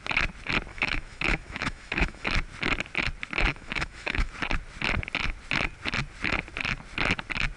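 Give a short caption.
Running footsteps on a trail covered in dry fallen leaves, a quick, even rhythm of footfalls with the leaves crunching and scuffing underfoot.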